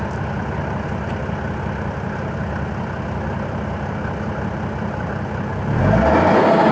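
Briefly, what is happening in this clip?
Mercedes W140 300SD's turbo-diesel straight-six heard at its twin tailpipes.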